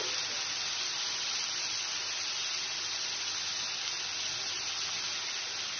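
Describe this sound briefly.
Chopped onions and tomatoes sizzling steadily in oil in a wok.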